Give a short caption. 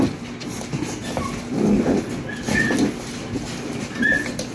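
Boston terrier and miniature poodle puppies play-fighting: scuffling and scrabbling on a wooden floor, with a handful of short, high-pitched squeaky yips and whimpers scattered through.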